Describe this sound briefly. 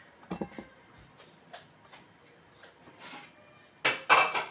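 Scattered knocks and clatter of kitchen things being handled.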